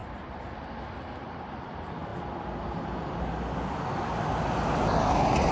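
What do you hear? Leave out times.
A motor vehicle driving past close by.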